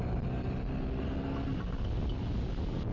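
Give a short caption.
Motorcycle engine pulling away and accelerating, its note climbing steadily as the bike gathers speed.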